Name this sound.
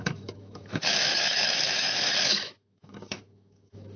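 food chopper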